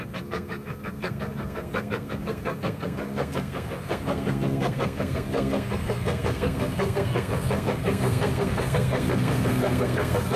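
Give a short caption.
Narrow-gauge steam locomotive working a train.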